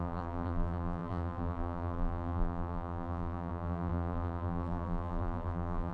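Steady, low road noise inside the cabin of a moving car.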